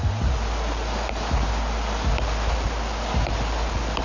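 A soccer ball being juggled on the foot, kicked from the knee down: three sharp touches about a second apart over a steady background hiss.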